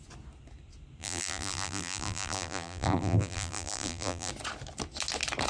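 Trading-card pack wrapper crinkling as it is cut open with scissors and handled. After a short pause, from about a second in, there is a dense run of crinkles and small sharp clicks.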